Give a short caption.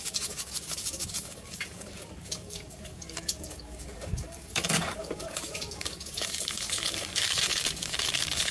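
Garlic scraped over a small metal hand grater, with light rubbing and scratching.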